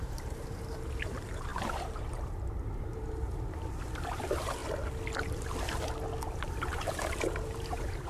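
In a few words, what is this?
kayak paddle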